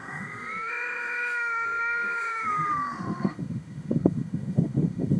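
Two domestic cats yowling at each other in a standoff: a lower yowl slides slowly downward while a higher, long drawn-out yowl rises and holds, both stopping about three and a half seconds in. Uneven low noise follows for the last two seconds.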